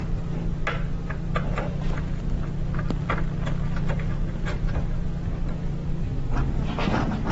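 Scattered light clicks and taps of hands fitting parts into a computer case, irregular and a few a second, over a faint steady low hum.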